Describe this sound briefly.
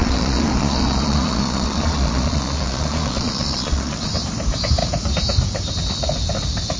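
Cicadas singing in pulsing, repeating phrases.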